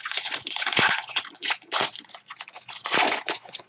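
Trading cards and their pack wrapper handled by hand: irregular crinkling and rustling as the cards are pulled out and flipped through, loudest about a second in and again near three seconds.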